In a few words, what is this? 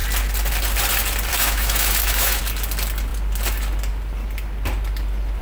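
plastic bag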